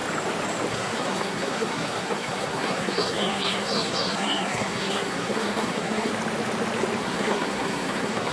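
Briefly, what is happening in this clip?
Mountain stream and small waterfall rushing steadily over rocks.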